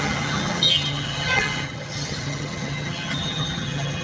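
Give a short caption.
Steady road-traffic rumble with several short vehicle horn toots.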